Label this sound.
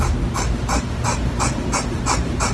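scissors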